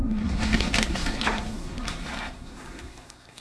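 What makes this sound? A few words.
car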